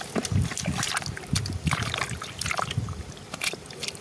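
Hands squelching and sloshing through soft wet mud and shallow muddy water, a quick string of short wet slaps and squelches.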